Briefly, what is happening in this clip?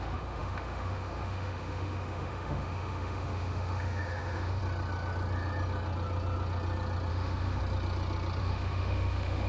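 JCB 3DX backhoe loader's diesel engine running steadily as the backhoe arm works.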